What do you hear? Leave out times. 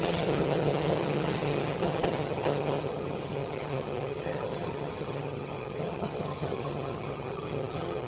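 Osaka Municipal Subway Midosuji Line 21 series train running, heard from inside the car.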